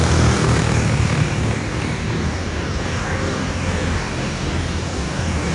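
Road traffic going past: a steady low engine rumble with tyre noise, louder for about the first second and a half, then settling to a steadier, lower level.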